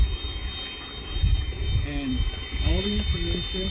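Electric ducted fan of a Freewing Avanti S 80mm RC jet running at low taxi power: a steady high whine, with wind rumbling on the microphone.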